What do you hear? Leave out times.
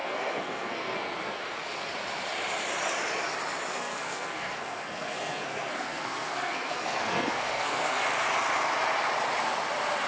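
Lion Air Boeing 737's CFM56 turbofans.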